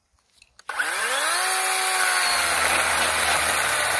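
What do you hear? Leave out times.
Cordless brushless chainsaws cutting through a white birch log. First the Makita 10-inch top-handle chainsaw runs in a series of short trigger bursts, its whine dipping and recovering as the chain bites.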